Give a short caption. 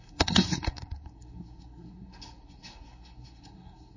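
Scattered small clicks and rustles of a phone camera being handled.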